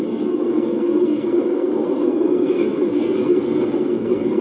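Steady roar of the jet engines of a four-ship diamond of F-16 Fighting Falcons climbing, played back through a television's speaker, with a brief rise in hiss about three seconds in.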